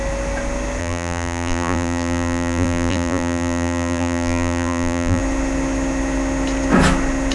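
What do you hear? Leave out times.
Steady electrical hum made of a few fixed tones.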